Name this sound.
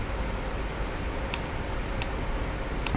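computer mouse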